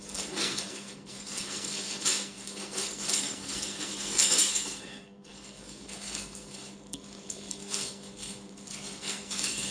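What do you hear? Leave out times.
Metal fork scraping and clinking against a ceramic plate while cutting into soft baked pasta.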